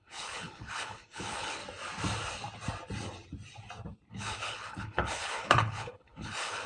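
Hands kneading cumin biscuit dough on a flour-dusted stainless steel plate: repeated rubbing and scraping strokes of dough and fingers against the metal, about one every half second to second, with a couple of sharper knocks a little past the middle.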